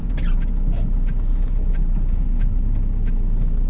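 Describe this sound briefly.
Truck engine running steadily under load, heard from inside the cab while the truck is being towed out of deep snow, with scattered knocks and rattles from the cab.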